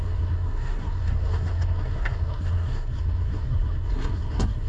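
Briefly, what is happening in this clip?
Engine of an off-road vehicle running as a steady low rumble, with scattered clicks and knocks of body rattle.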